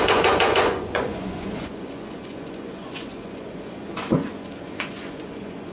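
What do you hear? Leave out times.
A cooking utensil stirring and scraping against a skillet in several short bursts of clatter, over a steady sizzle of food sautéing in the pan.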